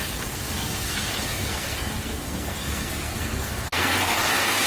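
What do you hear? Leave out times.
Small waves breaking and washing up on a sandy beach.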